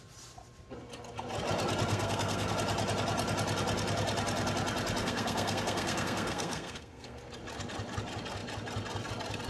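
Domestic electric sewing machine stitching through layered fabric. It starts about half a second in, runs at a steady fast speed for about five seconds, then drops off and runs on more quietly for the last few seconds.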